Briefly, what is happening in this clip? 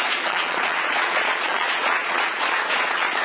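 Audience applauding: steady, dense clapping from a large crowd at the close of a speech.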